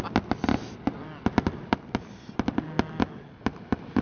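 Aerial fireworks crackling overhead: a dense run of sharp crackles through the first second, then scattered pops and crackles thinning out.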